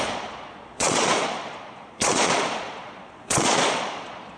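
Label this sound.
pistol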